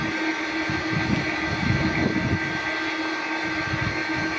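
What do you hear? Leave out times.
Motor-driven plate bending rolls running, rolling a steel plate into a cylindrical shell: a steady machine hum with several fixed tones, under irregular low rumbles as the plate moves through the rolls.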